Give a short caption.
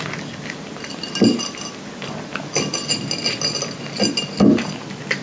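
A kitten crunching dry kibble from a ceramic plate: a continuous run of small crunches and clicks.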